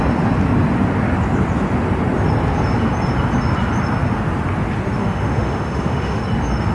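Steady low outdoor background rumble, like distant traffic, with faint high-pitched chirps in three short clusters.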